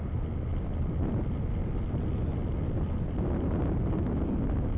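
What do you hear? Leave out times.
Steady, loud wind buffeting on an action camera's microphone while travelling along a road, with vehicle and road noise underneath.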